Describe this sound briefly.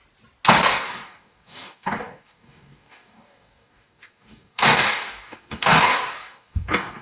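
Senco cordless 18-gauge brad nailer firing into baseboard trim: seven sharp shots at uneven intervals, with a few fainter knocks between them.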